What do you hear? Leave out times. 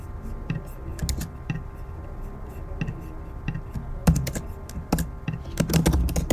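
Typing on a computer keyboard: irregular key clicks, some bunched into quick runs of keystrokes.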